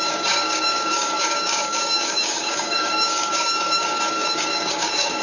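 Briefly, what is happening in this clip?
Wood lathe spinning a large block of wood while a hand-held chisel cuts into it: a steady high tone from the running machine under a dense, rapid scraping chatter of the tool on the wood.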